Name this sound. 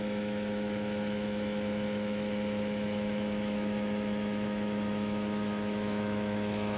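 spindle moulder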